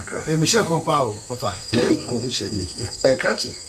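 Crickets chirping in a steady high trill, with a man talking over them.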